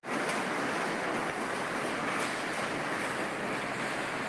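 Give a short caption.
Excavator with a demolition grapple tearing apart a corrugated-metal building.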